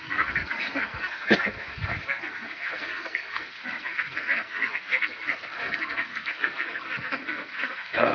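Many domestic ducks quacking at once, a dense unbroken chatter of overlapping calls, with one sharp knock about a second in.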